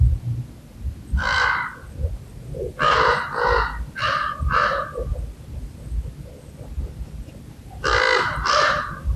Soundscapes > Nature
Ravens in Redwoods Forest, Caws, Wings Batting, Spectral Isolated
Ravens flying in the Redwoods of Humboldt County, California. Cleaned up and honed in on the sounds using Izotope RX and Reaper.
atmosphere, soundscape, birdsong, wildlife, birdsounds, field-recording, spring, ravens, ambience, caws, fall, birds, redwoods, forest, echo, animal-sounds, raven, natural, echos, animal, wings, flying, caw, flutter, tweet, bird, nature, animals, ambient, woods